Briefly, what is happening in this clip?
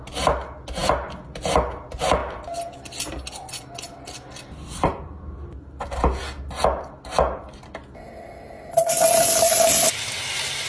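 A knife chopping vegetables on a cutting board in a slow, irregular series of sharp strikes.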